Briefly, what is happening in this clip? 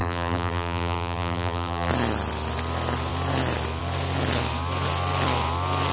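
STIHL FR3001 backpack brushcutter's two-stroke engine running at high revs while its nylon trimmer line cuts grass.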